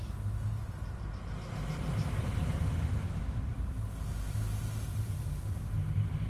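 Honda VT1100 cruiser's V-twin engine running at road speed with a low, uneven rumble, and wind rushing over the microphone that grows stronger around the middle.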